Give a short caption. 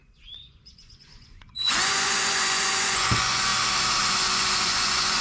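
DeWalt DCD771 cordless drill/driver boring a masonry bit into brick in its low-speed gear (setting 1).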